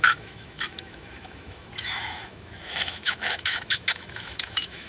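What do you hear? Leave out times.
Metal spoon scraping and clicking against a stone mortar while chili sauce is mixed.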